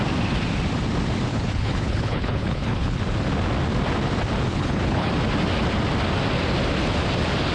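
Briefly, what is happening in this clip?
Loud, steady rushing noise of wind buffeting the microphone.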